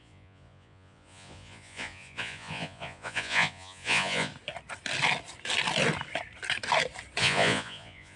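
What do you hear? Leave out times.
Small trowel stirring and scraping wet grout mix in a bucket.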